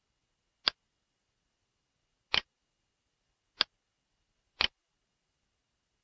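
Computer mouse clicks: four short, sharp clicks spaced roughly a second apart, some heard as a quick double click of press and release.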